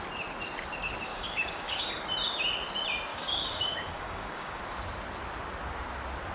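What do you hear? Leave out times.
Small birds chirping and singing in repeated short high notes, in bursts through much of the time, over a steady outdoor background hiss with a low rumble.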